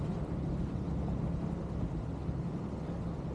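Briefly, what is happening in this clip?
A motorboat's engine running steadily at a constant pitch, with wind noise on the microphone.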